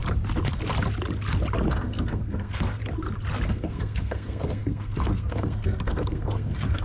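Small waves slapping and lapping against a boat's hull in irregular little splashes, over a steady low rumble.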